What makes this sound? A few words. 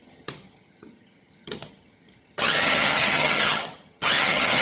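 electric chopper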